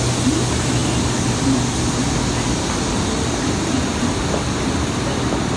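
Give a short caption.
Steady hum and hiss inside a Kawasaki Heavy Industries C151 train standing at an underground platform with its doors open, its air-conditioning running.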